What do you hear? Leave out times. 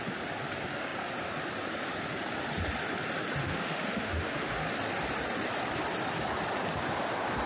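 Fast-flowing rocky forest brook rushing over stones and small cascades.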